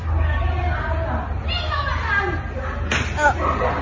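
Voices talking in the background with a higher, child-like pitch, and a single sharp click about three seconds in.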